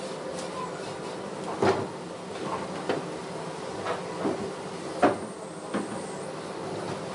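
Wooden sliding wardrobe door pushed back and forth along its top track, knocking several times against the frame, loudest about one and a half and four and a half seconds in, over a steady hum.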